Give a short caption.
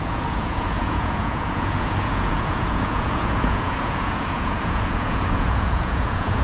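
Town road traffic.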